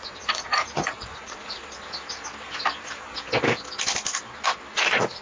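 Metal hand tools and small engine parts clinking and clattering against each other during hand disassembly of a small petrol generator engine. The clinks come singly at first, then crowd together in the second half.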